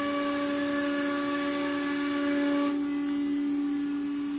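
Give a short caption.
Spindle of an ATC CNC router whining at a steady pitch.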